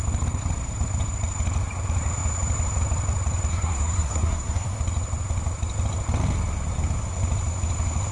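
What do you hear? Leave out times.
Harley-Davidson Shovelhead V-twin engine running steadily as the motorcycle is ridden through traffic, heard from a helmet camera.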